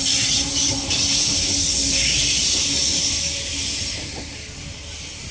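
Waratah electric suburban train departing, passing close by with a steady hum and rushing noise, then fading as it pulls away.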